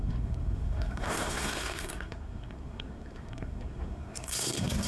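Roasted coffee beans poured from a foil bag, rattling into a hand coffee grinder's hopper, in a short rush about a second in and a louder, longer one near the end, with a few faint ticks of single beans between.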